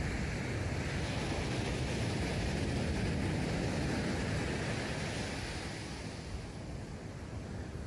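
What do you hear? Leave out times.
Ocean surf.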